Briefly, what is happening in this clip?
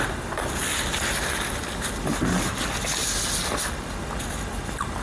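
Close-miked chewing of a bite of minced beef pita wrap.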